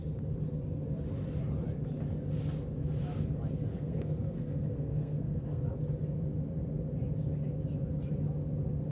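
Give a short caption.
Cabin sound of a Thameslink Class 700 electric multiple unit in motion.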